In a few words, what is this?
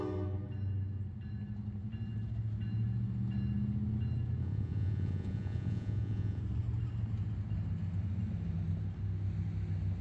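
locomotive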